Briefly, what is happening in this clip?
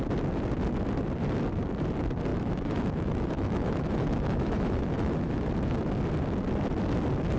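Wind rushing over the microphone of a roof-mounted Polaroid Cube action camera on a car at highway speed, 60 to 80 mph: a loud, steady, deep rush with no breaks.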